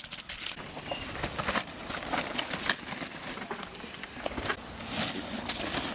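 Downhill mountain bike passing on a rough dirt track: irregular crunching of tyres and rattling of the bike over the ground.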